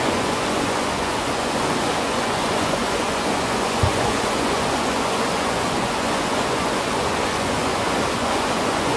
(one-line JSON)
{"title": "Woodmill, Southampton, UK - 014 Weir", "date": "2017-01-14 20:49:00", "latitude": "50.94", "longitude": "-1.38", "altitude": "10", "timezone": "GMT+1"}